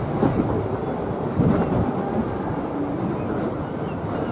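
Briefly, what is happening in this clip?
Wind buffeting the microphone over the steady wash of a calm sea.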